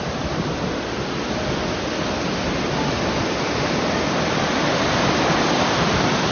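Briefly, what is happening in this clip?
Ocean surf breaking and washing up the beach: a steady rushing.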